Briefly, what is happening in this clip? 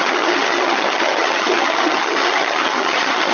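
Steady, even rushing noise like running water, with no distinct events.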